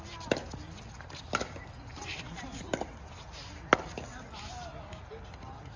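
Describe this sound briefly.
Pickleball paddles striking the hard plastic ball.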